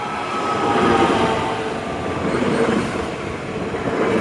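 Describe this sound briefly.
Bombardier Talent 2 (class 442) electric multiple unit pulling into the station: its running noise builds as it approaches and passes close, slowing. Whining tones slide down in pitch as it brakes.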